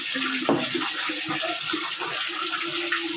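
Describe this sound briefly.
Tap water running steadily into a plastic bucket.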